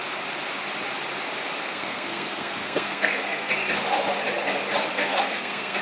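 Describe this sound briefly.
Heavy rain and strong wind of a microburst storm: a steady, dense downpour.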